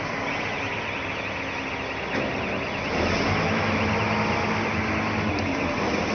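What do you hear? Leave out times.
Motor vehicle engine running steadily amid street noise, with a couple of short knocks as a wheeled speaker case is handled.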